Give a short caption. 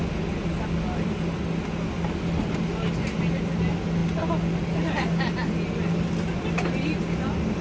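Passenger airliner's engines heard from inside the cabin, a steady hum while taxiing.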